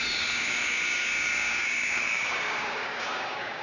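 Gym scoreboard buzzer sounding one loud, steady high-pitched tone for about three seconds, fading out near the end: the signal that time has run out on the wrestling clock.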